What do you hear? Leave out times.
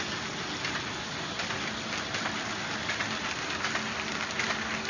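Paper shopping bag making machine with a handle unit running in production: a steady, dense clatter of many quick ticks over a constant hum.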